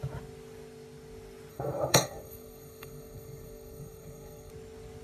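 A metal ladle knocks and scrapes against a stainless steel saucepan once, about two seconds in, while scooping thick custard. Under it runs a faint steady hum of a few held tones.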